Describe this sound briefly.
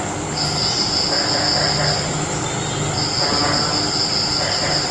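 Insects trilling in pulsed bouts.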